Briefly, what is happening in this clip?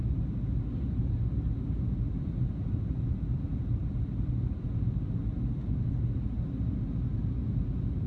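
Steady low rumble of a Boeing 737-800's CFM56 jet engines and rushing airflow heard inside the passenger cabin, with a faint steady high tone over it.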